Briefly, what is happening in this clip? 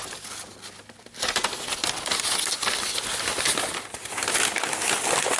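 Packaging crinkling and rustling as a wrapped Funko Pop box is unwrapped by hand.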